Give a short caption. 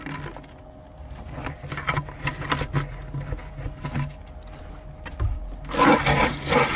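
Muddy water and ore slurry pouring from a pan into a bucket, splashing in several separate gushes over a steady low hum.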